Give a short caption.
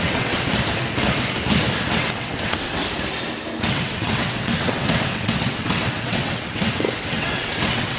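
Boxing gloves thudding repeatedly on gloves and padded headgear during close-range sparring, with voices talking in the background.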